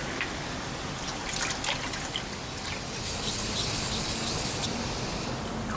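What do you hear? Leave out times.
Water trickling on a wet sharpening stone, with a small stone rubbed over the whetstone and a few light clicks of stone on stone.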